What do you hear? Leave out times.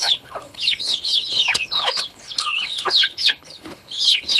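Chickens cheeping and clucking close by: a continuous stream of short, high, falling chirps, over the small clicks of chewing.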